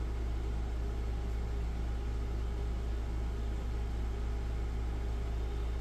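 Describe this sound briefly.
Steady low hum with a faint hiss underneath: background room noise with no distinct events.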